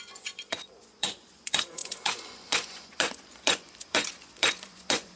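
Hammer striking a cracked concrete patio slab about twice a second, sharp clinking knocks as loose and rotted concrete is chipped out of the crack before patching.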